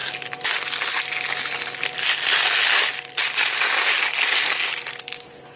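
Thin plastic bag and plastic wrappers crinkling loudly as artificial lemons are handled and pulled out, dying down near the end.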